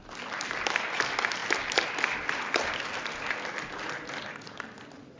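Audience applauding, a dense spread of claps that starts just after the start and fades out over the last second or so.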